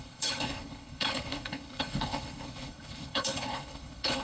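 Two wooden spatulas stirring and tossing sliced onions in a nonstick frying pan over high heat, with about five sharp clacks of wood against the pan over a faint sizzle.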